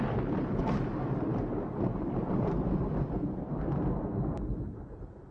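Rolling thunder, a deep rumble that slowly fades away toward the end.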